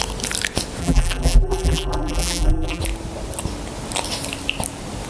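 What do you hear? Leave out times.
A small dog licking its lips and smacking its mouth close to the microphone, a run of wet clicks and smacks.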